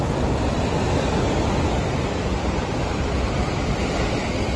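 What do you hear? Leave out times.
Small waves breaking and washing up a sandy beach: a steady wash of surf.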